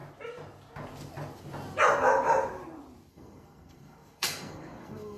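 Puppies barking: a loud burst of barks about two seconds in, a sharp single bark a little past four seconds, and more barking starting near the end.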